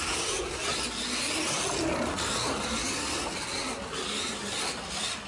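A 1/24 scale slot car, a Red Bull F1 model converted from a Maisto radio-control car, running on a plastic Carrera track: a steady whir of its small electric motor with the rasp of the guide and braids in the slot.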